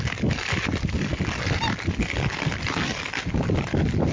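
Wind buffeting the microphone in low, ragged gusts, with one short high-pitched call from a black swan about two seconds in.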